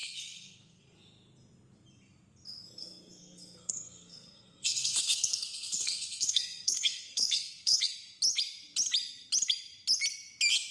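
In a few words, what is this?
lovebird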